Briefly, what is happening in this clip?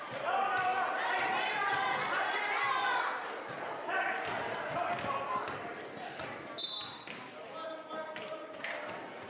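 A basketball game in a gym: a ball bouncing on the hardwood, short high sneaker squeaks, and players and spectators shouting in bursts, echoing around the hall.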